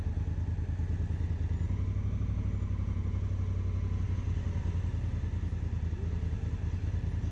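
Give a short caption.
Honda Africa Twin's parallel-twin engine running steadily at low town speed, heard from on the bike, with a steady low engine note.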